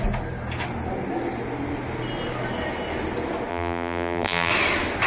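Steady faint high-pitched chirr in the background; about four seconds in, a single sharp knock with a short ring from the frame of a pleated sliding mosquito-net door, then a lighter click.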